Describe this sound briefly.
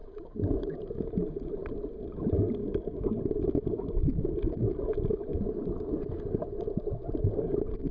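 Muffled underwater noise picked up by a submerged camera: a continuous low wash of moving water that swells and eases, dotted with many faint clicks and knocks.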